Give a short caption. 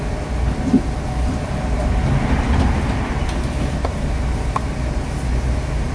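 Cabin running noise of a class 350 Desiro electric multiple unit on the move: a steady low rumble from the wheels and running gear on the rail.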